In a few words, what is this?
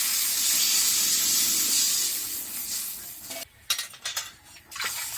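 pouring liquid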